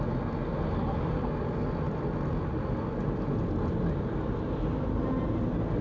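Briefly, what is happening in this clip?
Car driving on a road: steady engine and tyre rumble.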